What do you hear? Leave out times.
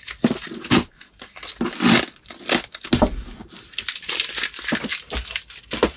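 An old paper shipping label being peeled and torn off a taped cardboard box in irregular crackling rips, the paper crinkling as it comes away.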